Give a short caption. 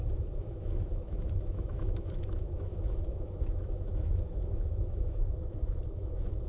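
Steady low outdoor rumble.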